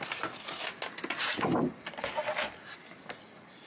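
A sticky Cricut cutting mat being peeled back off a paper envelope: paper rustling and the crackle of the adhesive letting go, with a louder rustle a little under two seconds in, then quieter handling.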